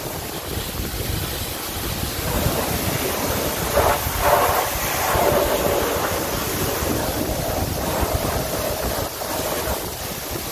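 Self-serve car wash high-pressure spray wand blasting water onto a car, a steady hiss that swells briefly about four seconds in.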